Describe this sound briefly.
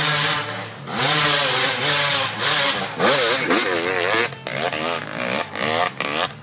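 Dirt bike engine revving up and down under the rider's throttle.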